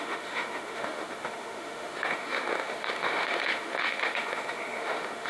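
Nylon camera backpack being handled as a LiPo battery is pushed down into one of its padded compartments: fabric rustling with scattered small clicks and scrapes, busiest about two to four seconds in.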